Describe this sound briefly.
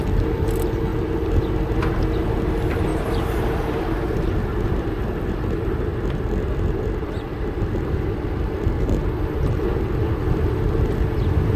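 Wind rumbling on an action camera's microphone while riding an e-bike through city streets, with a steady low hum underneath.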